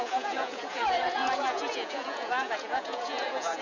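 A woman speaking, with a crowd chattering behind her.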